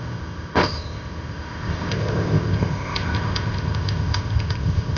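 Metal clinks at a car's oil pan drain plug as it is loosened with a wrench and turned out by hand: a sharp click at the start, a louder clack under a second in, then a run of light irregular ticks.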